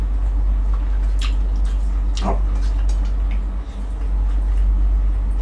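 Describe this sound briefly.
Close-up eating sounds: chewing and smacking of a mouthful of food, with scattered short clicks and crunches at irregular intervals, over a steady low hum.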